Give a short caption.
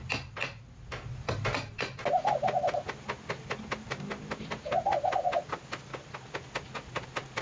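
Hand saw cutting pale wood in quick back-and-forth strokes.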